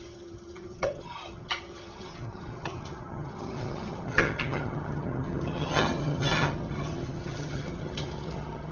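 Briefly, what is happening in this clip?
Steel being handled and positioned in a homemade hydraulic press brake: scattered knocks and metal clanks over a steady hum.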